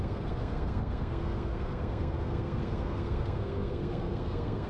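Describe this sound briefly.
Riding a Honda Innova 125 motorbike on the road: steady wind rush and road noise over the engine's running.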